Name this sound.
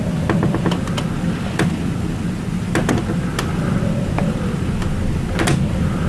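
wind and sea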